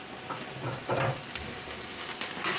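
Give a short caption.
Chicken pieces sizzling on a wire grill rack over an open flame.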